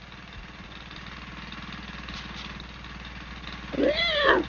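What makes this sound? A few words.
animal squeal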